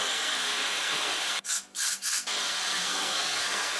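Hair dryer, a Dyson Supersonic, blowing steadily on a freshly sprayed wig cap to dry the hold spray: an even rushing hiss with a faint high whine. Around the middle it breaks off for under a second, with three short hissing bursts.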